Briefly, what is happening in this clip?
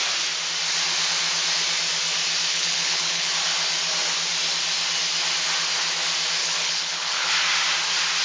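Media blaster running: a steady, loud hiss of compressed air and fine glass-and-soft blasting media streaming from a hand-held nozzle onto steel car body panels, stripping the paint to bare metal, with a low steady hum underneath.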